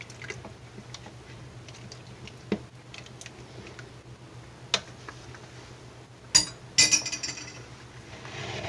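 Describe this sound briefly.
A spoon stirring liquid in a plastic measuring jug, with scattered light clinks and scrapes against the jug's side over a steady low hum.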